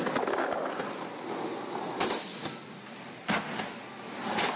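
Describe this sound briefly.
Skateboard wheels rolling over the park's ramps.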